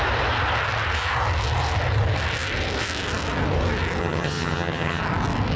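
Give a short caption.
JASDF F-15J fighter's twin F100 turbofans at full afterburner during its takeoff climb: a loud, steady roar with a rough crackle on top.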